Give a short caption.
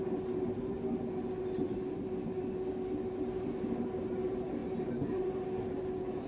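Old diesel railbus running along a branch line, heard from the driver's cab: a steady engine drone.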